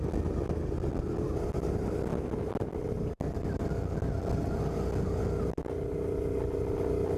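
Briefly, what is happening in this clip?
Motorcycle engine running at road speed under wind rush, heard from the bike itself.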